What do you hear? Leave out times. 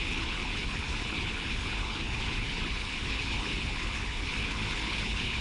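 Dirt bike engine running under way.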